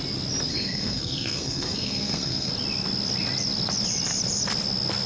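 Rural outdoor ambience: an insect's steady, high-pitched drone, with birds chirping over it, the chirps busiest near the end, and a few faint clicks.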